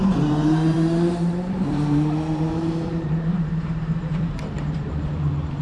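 A motor vehicle engine accelerating on the road, its pitch rising, dropping at a gear change about two seconds in, then rising again, over steady traffic noise.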